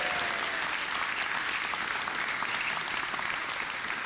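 Audience applauding steadily, a dense patter of many hand claps.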